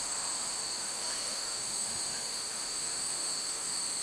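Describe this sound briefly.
Steady, high-pitched chorus of insects with a fine, even pulsing.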